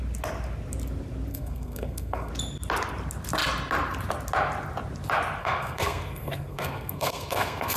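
Metal spoon clicking and scraping against a plastic plate as sambal is scooped off it onto food, a string of short sharp clicks that come thicker and louder from about halfway through.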